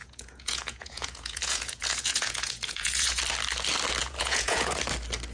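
Foil wrapper of a trading card pack crinkling and tearing as it is pulled open by hand: scattered crackles at first, growing denser and louder from about two seconds in, then dying away near the end.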